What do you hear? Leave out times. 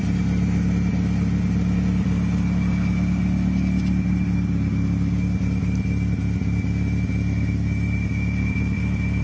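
Volkswagen Golf Mk2's engine running steadily through its exhaust, with a thin steady whine above the engine note.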